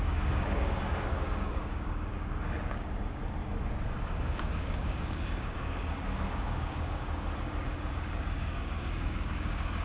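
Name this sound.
car engine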